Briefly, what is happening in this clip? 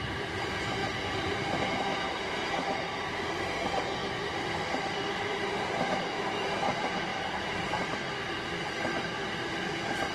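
A train rolling past continuously.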